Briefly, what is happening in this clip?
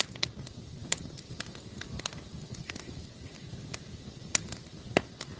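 Wood fire of sticks and split logs crackling and popping in a cinder-block stove: a steady scatter of small irregular pops, with a few louder snaps now and then.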